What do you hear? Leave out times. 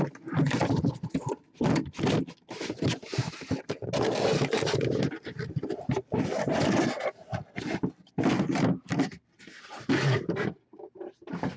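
Cardboard shipping case and shrink-wrapped trading card boxes being handled and slid against each other.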